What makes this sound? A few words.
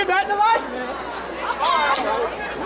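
crowd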